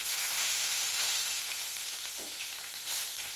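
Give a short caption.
Chicken pieces frying in hot oil in a pan.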